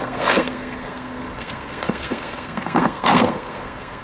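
A few soft rustles and knocks of oil filter parts and their cardboard box being handled, about half a second in and again around three seconds in, with quiet room tone between.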